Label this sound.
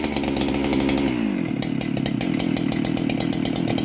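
chainsaw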